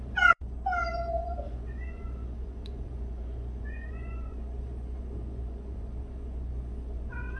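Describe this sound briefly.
Domestic cats meowing.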